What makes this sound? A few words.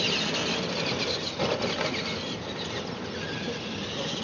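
RC truck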